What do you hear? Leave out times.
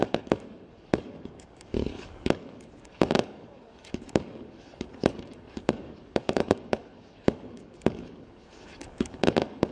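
Fireworks display.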